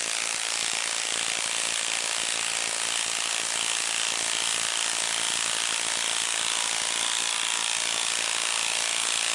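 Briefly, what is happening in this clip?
Milwaukee M18 Stubby 1/2-inch cordless impact wrench hammering without a break as it drives a 10-inch lag screw into a wood round. It works hard under heavy load, a stress test for the motor.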